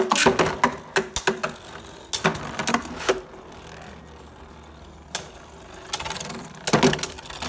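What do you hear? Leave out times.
Two Beyblade Burst spinning tops, one of them Nightmare Longinus, whirring in a plastic stadium and clashing repeatedly.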